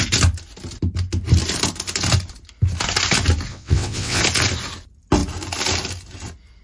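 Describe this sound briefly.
Rotten, water-softened plywood subfloor being scraped and torn out by hand, in irregular bursts of tearing, crunching and scraping.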